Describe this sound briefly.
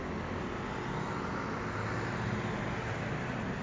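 Road traffic running steadily.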